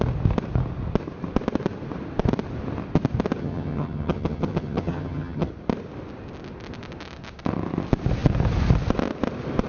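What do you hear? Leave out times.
Aerial firework shells launching and bursting in quick, overlapping succession.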